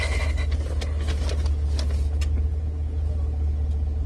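Car engine running with a steady low rumble heard inside the cabin, while a paper takeout bag rustles and crinkles during the first couple of seconds.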